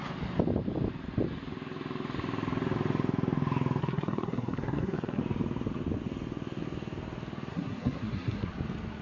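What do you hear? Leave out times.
Engines of passing road vehicles, swelling and fading as they go by.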